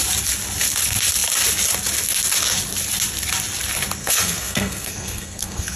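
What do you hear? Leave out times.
Packaging crinkling and tearing as it is handled and opened, in irregular rustles and short sharp crackles.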